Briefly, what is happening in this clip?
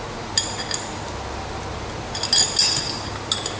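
Small metal clinks and taps as bolts and nuts are fitted by hand to a metal antenna mount bracket.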